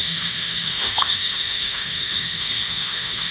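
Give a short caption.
Steady high-pitched chorus of calling insects.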